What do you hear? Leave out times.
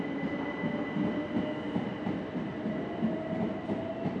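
Southern Class 377 Electrostar electric multiple unit pulling away and accelerating, its traction motors giving a slowly rising whine.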